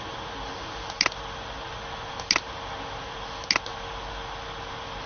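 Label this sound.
mouse click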